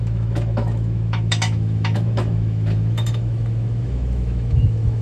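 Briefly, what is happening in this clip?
Cordless impact driver tightening nuts on a steel boom gate bracket in several short hammering bursts, with a steady low hum underneath.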